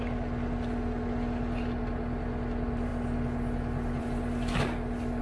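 Skid steer engine running at a steady drone while powering a concrete mixer attachment as dry concrete mix is emptied into the drum; a short knock about four and a half seconds in.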